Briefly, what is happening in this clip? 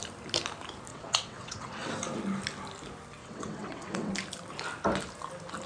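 Close-up eating sounds: chewing and biting through chicken wings and curried rice eaten by hand, with many short wet clicks and smacks scattered through.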